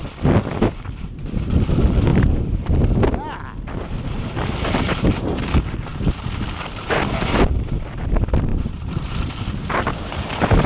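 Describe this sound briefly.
Wind rushing over the microphone of a camera carried by a skier moving fast downhill, mixed with the hiss and scrape of skis carving on packed snow. The noise swells and drops unevenly.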